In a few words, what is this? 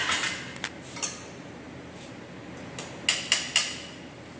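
coffee grinder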